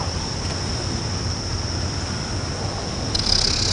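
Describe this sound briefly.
Insects trilling steadily on one high, even tone.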